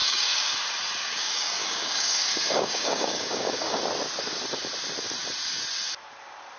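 Helicopter turbine engine running on the pad: a loud, steady hiss that cuts off suddenly about six seconds in, leaving a fainter steady noise.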